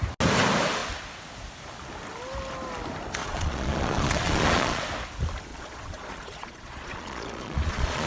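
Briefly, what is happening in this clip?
Small waves washing in and out on a sandy shore, the surf swelling and fading, with wind buffeting the microphone.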